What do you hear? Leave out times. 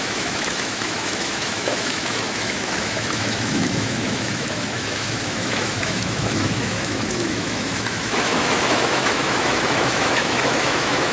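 Heavy rain mixed with hail pelting a paved courtyard and potted plants, a dense steady patter.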